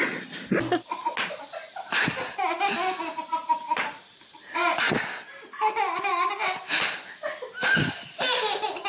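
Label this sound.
baby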